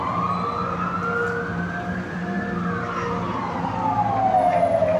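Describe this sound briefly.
Emergency-vehicle siren wailing in slow sweeps.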